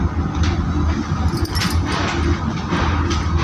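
Knife spreading sauce on a slice of bread: faint, irregular scraping with small clicks.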